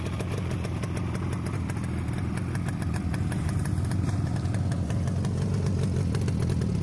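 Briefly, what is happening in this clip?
Yamaha RD350 two-stroke twin on points ignition, idling with throttle blips.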